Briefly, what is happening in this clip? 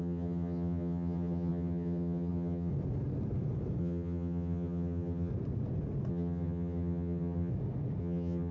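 Cabin noise of a jet airliner on its takeoff roll and climb-out: a steady, loud rumble of engines and rushing air heard from a window seat.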